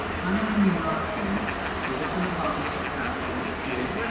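A steam locomotive moving slowly through the station with a steady low rumble, under people's voices talking close by.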